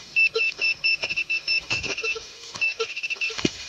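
Handheld metal-detecting pinpointer beeping in rapid bursts of short, high beeps, about six a second, as it is probed through the soil of a hole: it is signalling buried metal, which the detectorist thinks may be cartridge cases. Soft scrapes of soil and dry grass come in between the beeps.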